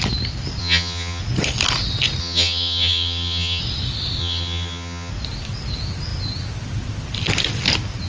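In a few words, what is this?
birdsong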